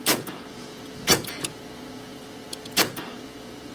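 Truck's power door lock actuators clunking four times as the door lock switch is worked, the switch grounding the pull-down signal wire to command the locks. A steady faint hum runs underneath.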